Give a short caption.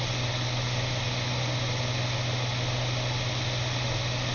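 Light aircraft's engine and propeller droning steadily in cruise, with a constant low hum under a heavy rush of slipstream wind.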